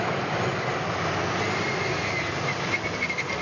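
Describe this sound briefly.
Heavy construction-vehicle diesel engine running steadily.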